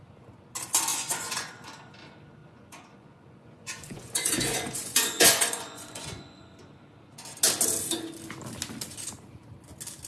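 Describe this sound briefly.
Light metal clattering and scraping in about five separate bursts, from a tape measure and the rotisserie grill's steel grate being handled.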